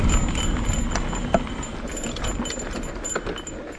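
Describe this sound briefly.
Cannondale Scalpel full-suspension mountain bike descending a rough trail.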